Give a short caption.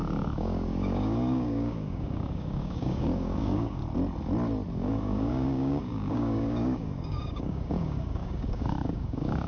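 Yamaha dirt bike engine ridden hard along an off-road race trail, its revs rising and falling continuously through the gears.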